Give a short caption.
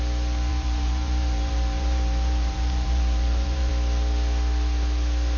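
Steady low electrical mains hum with constant hiss and a few faint steady tones above it, unchanging throughout.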